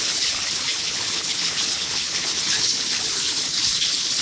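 Steady rain falling, a continuous even hiss of water.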